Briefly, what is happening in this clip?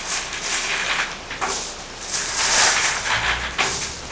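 Rain falling.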